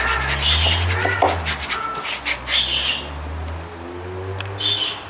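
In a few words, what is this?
paintbrush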